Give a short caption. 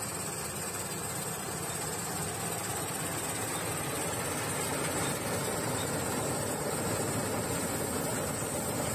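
Malkit 997 combine harvester running steadily, its engine and header working through dry okra stalks.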